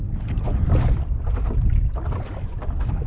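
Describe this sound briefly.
Wind buffeting the microphone in a steady low rumble, with water sloshing and splashing.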